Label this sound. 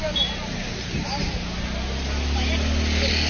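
vehicle horn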